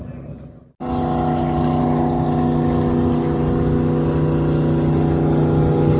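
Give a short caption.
Jet boat speeding along the river.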